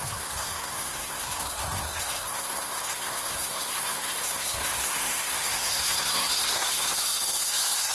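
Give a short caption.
Small live-steam garden-railway locomotive running with a train of wagons, giving a steady hiss of steam.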